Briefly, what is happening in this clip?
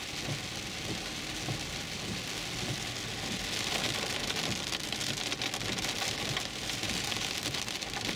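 Heavy rain pelting the roof and windshield of a car, heard from inside the cabin as it drives slowly, with the windshield wipers sweeping. A steady, even rush of rain with small regular peaks.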